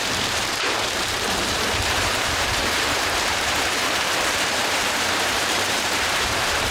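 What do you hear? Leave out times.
Heavy hail mixed with rain pelting the road, a dense steady hiss of hailstones and water.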